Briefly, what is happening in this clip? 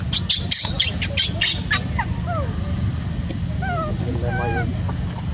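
Baby macaque crying.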